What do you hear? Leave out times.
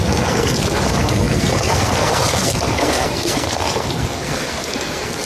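Wind buffeting the microphone over small waves washing among shoreline boulders.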